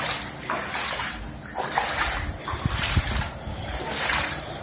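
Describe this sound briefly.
Water splashing and sloshing in irregular surges on a flooded floor.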